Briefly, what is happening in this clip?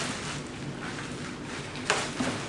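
Sharp plastic clicks and knocks from a Ford Raptor steering wheel and its trim being handled and pried at: four in all.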